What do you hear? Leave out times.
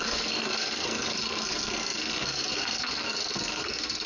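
A hand-held power tool running steadily with a high whine as it trims a cow's overgrown hooves.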